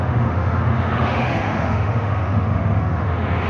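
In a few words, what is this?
police siren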